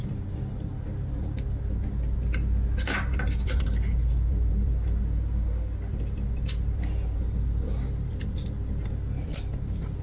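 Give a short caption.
Scattered sharp clicks and ticks from a metal fishing hook, line and plastic pen being handled close to the microphone, over a low steady hum.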